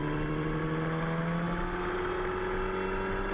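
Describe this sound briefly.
2003 Yamaha R1's inline-four engine running hard on track.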